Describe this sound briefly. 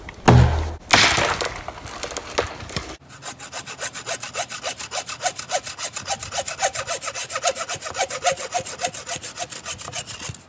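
Wood being cut with hand tools. First three heavy chopping strikes.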